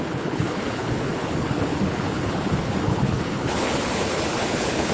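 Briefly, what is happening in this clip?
Small waterfall splashing over rocks into a stream, a steady rush of water.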